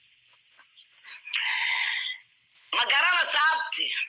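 A person's voice talking in short phrases, thin and band-limited as through a phone line, with a brief hissy, noisy stretch about one and a half seconds in.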